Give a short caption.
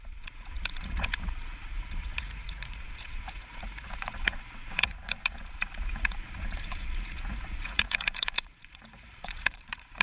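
Royal Enfield Himalayan ridden over a wet, rocky trail: a low engine and wind rumble under a dense clatter of knocks and rattles as the bike jolts over stones.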